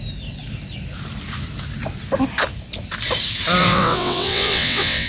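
Brown hens clucking softly while feeding, with a longer hen call about three and a half seconds in. A few sharp clicks come just before two and a half seconds in, and a steady hiss sets in shortly after.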